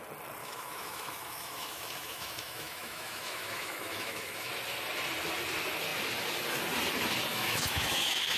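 Hornby Class 37 model locomotive with its ring-field motor running along the track, a whirring hiss of motor and wheels that grows steadily louder. There is a click about seven and a half seconds in, after which it is loudest.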